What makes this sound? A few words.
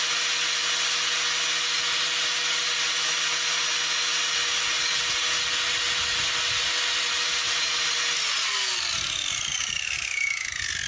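angle grinder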